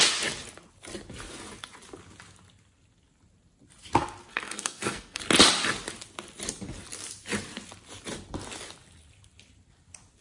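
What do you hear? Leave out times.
Hands squeezing, stretching and pressing a large lump of thick clay-mixed slime, giving sticky squelches and crackling pops.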